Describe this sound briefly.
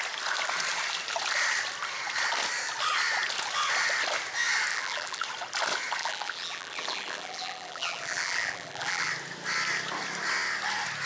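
A crowd of tilapia splashing and slurping at the water surface as they feed on floating pellets, a continuous wet churning broken by irregular sharp splashes.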